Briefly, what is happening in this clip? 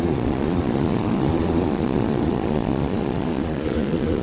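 Ocean surf breaking and washing up the beach, mixed with wind buffeting the microphone, a steady, even rush of noise throughout.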